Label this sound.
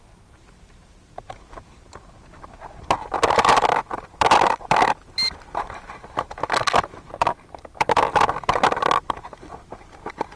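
radio static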